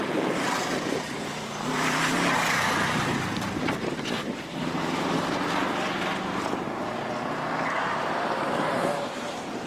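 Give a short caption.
Subaru Impreza's flat-four boxer engine revving hard as the car launches and drives a tight cone course.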